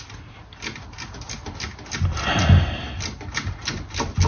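Hand socket ratchet clicking steadily, about three clicks a second, as it backs out a loose bolt; a finger pressed on the socket keeps the ratchet catching.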